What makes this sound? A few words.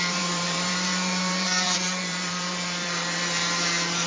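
palm sander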